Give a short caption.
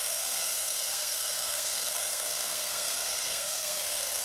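Nickel Plate Road 765, a 2-8-4 Berkshire steam locomotive, venting steam in a loud, steady hiss.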